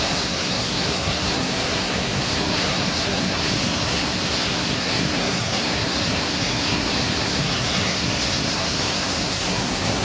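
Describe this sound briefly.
Whitewater of the Merced River rushing down a narrow granite chute: a loud, steady rush of falling water that does not let up.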